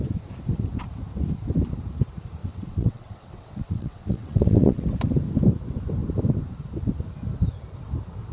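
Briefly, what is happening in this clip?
Gusty wind buffeting the microphone: an irregular low rumble that swells and fades.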